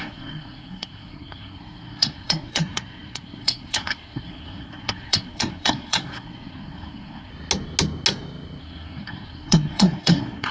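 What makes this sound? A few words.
hammer tapping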